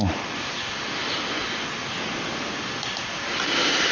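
Computer mouse double-clicked once, faintly, about three seconds in, over near silence with a low hiss.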